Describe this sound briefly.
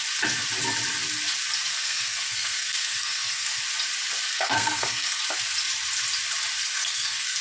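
Food sizzling in hot oil in a frying pan, a steady frying hiss, with a wooden spoon stirring and now and then knocking against the pan.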